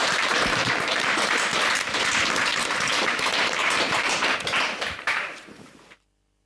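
Audience applause, many hands clapping at once, dying away near the end and then cutting off suddenly.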